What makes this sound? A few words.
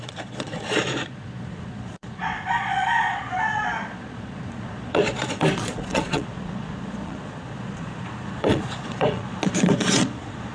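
rooster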